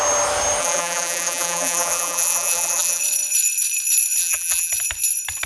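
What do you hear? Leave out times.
A few sharp clicks.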